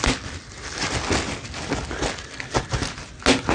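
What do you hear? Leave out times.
Plastic bubble wrap crinkling as fingers work over it, with sharp pops of bubbles bursting.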